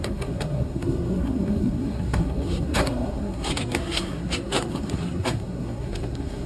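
Scattered light clicks and knocks of a braided steel oil hose and its AN fittings being handled and routed against an aluminium dry-sump can. A steady low rumble runs underneath.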